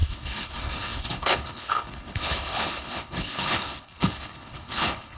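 A plastic bag being handled, rustling on and off, with a single sharp click about one and a half seconds in and a couple of soft knocks near the end.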